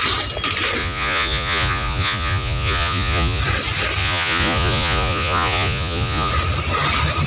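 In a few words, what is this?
footsteps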